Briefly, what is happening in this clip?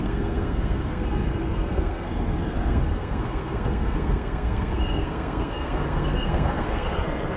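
City street traffic noise, with road vehicles passing.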